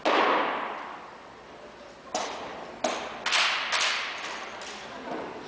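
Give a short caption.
Drill rifles of an armed drill team being slapped, caught and struck in unison: a series of sharp claps and thuds, about eight in all, echoing in a gymnasium.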